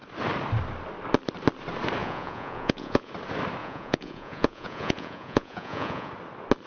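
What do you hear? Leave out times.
Piromax 'Ventus' 19-shot 30 mm firework battery (cake) firing.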